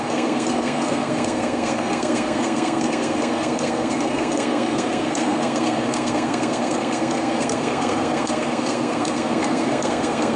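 French pinwheel escapement of an antique jeweler's regulator clock movement ticking quickly and a little unevenly, the movement running under its weight without a pendulum fitted, over a steady low hum.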